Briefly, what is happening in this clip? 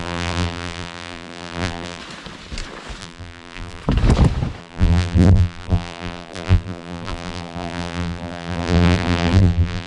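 Branches, leaves and twigs rustling and snapping as a hiker forces his way on foot through dense brush and young spruce, with footsteps, in irregular crashing bursts. The loudest bursts.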